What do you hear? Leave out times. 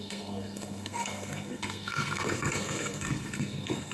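Small clicks and light rattling of a headset's plastic ear-cup shell, circuit board and wires being handled and pressed into place.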